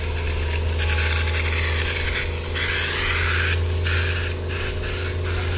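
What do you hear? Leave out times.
Compressed-air paint spray gun hissing in repeated bursts as the trigger is pulled and released, spraying paint onto wooden speaker cabinets. A low steady drone runs underneath for long stretches.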